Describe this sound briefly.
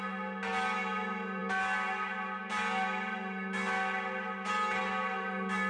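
Swinging church bells of a four-bell peal cast by Hamm of Staad, the largest tuned to cis', ringing together with strikes overlapping continuously.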